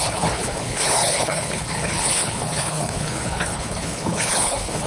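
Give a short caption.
Turnip curry simmering in a pan over a gas burner, with a steady rumbling hiss throughout.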